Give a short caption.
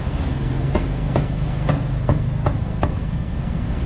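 Meat cleaver chopping roast meat, a long run of quick, irregular chops, over a steady low rumble of street traffic.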